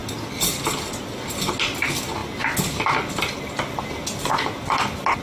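A wooden spoon scraping and knocking against a bowl as washed red lentils are pushed into a stainless steel pot: a run of irregular light clicks and scrapes.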